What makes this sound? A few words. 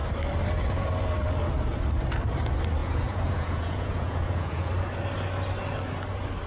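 engine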